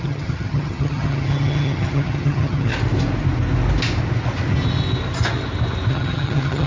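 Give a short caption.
A motor vehicle engine runs with a steady low hum.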